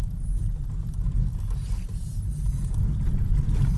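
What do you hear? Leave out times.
Car driving on a gravel road, heard from inside the cabin: a steady low rumble of tyres and engine.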